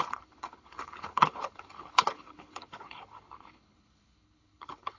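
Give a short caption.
Thin plastic blister tray crackling and clicking as fingers pry an alternate action-figure head out of its slot, in irregular small clicks and scrapes.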